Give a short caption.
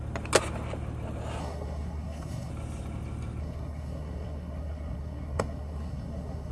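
Steady low machine hum running throughout.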